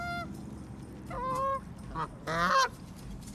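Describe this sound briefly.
Canada geese honking: repeated short calls, several in quick runs.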